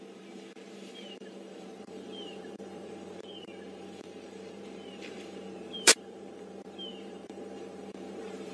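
A bird repeats a short, falling call about once a second over a steady low hum, with a single sharp click about two-thirds of the way through.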